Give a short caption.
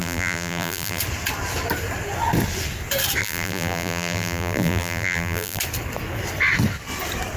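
Knife cutting through fresh apples held over a metal bowl.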